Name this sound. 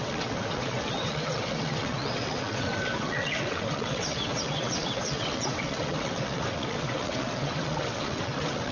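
ambient noise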